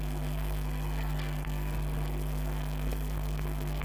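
Steady electrical mains hum, with about five short sharp clicks in the second half; the loudest click comes near the end.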